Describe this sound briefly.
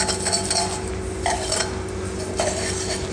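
Hands rubbing a silver tumbler with a paste of Pitambari powder and lemon juice to scrub off the tarnish.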